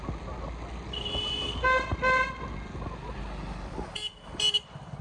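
A vehicle horn toots twice in quick succession about two seconds in, over the steady rumble of driving along a road. Shorter high-pitched beeps come just before it, and twice more near the end.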